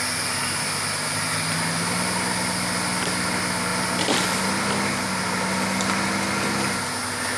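An engine running steadily. It picks up speed about one and a half seconds in and drops back near the end, with one sharp click about four seconds in.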